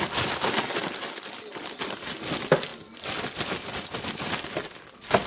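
Plastic zipper bag being shaken hard: the bag crinkles continuously as chunks of raw carrot, potato and onion tumble inside it. Two sharp knocks stand out, about two and a half seconds in and again near the end.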